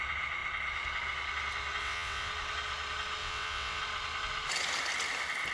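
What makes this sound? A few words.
RC truck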